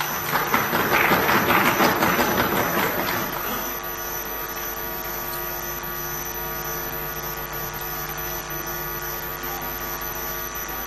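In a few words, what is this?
applause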